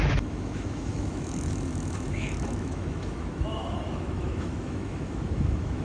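City street ambience: a steady low rumble with a few faint, short distant sounds. It follows a loud burst of low noise that cuts off sharply just after the start.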